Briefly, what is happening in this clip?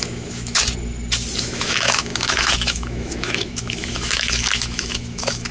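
Small plastic zip-top bags of beads crinkling and rustling as they are picked up, shuffled and set down on a table, in scattered short bursts, over a faint steady low hum.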